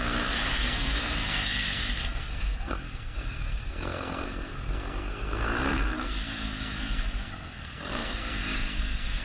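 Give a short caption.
KTM motocross bike's engine revving up and down through the gears, heard from on the bike, over a steady rush of wind noise.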